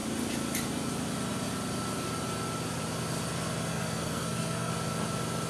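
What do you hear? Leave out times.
Steady low mechanical hum of running machinery.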